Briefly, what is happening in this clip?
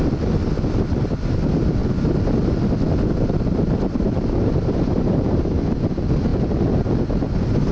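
Steady wind rush over the microphone of a Yamaha FZ motorcycle ridden at highway speed, with engine and road noise underneath.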